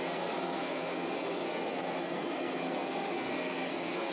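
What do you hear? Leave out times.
Steady mechanical drone with a low hum, as from a berthed ship's engines and ventilation heard from its open deck.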